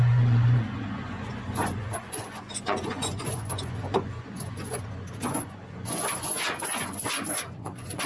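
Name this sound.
chain binder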